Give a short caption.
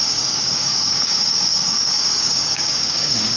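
Crickets chirring steadily in a high, continuous chorus, with scattered soft hoof steps and a few sharp knocks from a horse walking on a sand arena.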